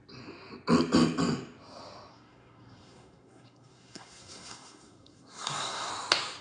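A man's breathing and throat noises close to the microphone: a short snort-like throat sound about a second in, then a long breath out near the end, with a couple of small clicks.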